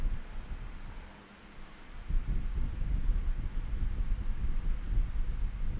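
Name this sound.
rumble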